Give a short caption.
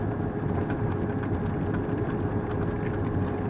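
An armoured military vehicle's engine and drivetrain running steadily on the move, a low rumble with a constant whine held over it.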